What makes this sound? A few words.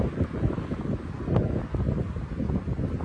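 wind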